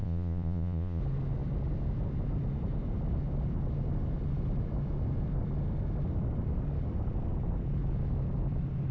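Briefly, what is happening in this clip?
Bajaj Dominar 400 motorcycle engine running at a steady cruise: a constant low drone with wind noise over it.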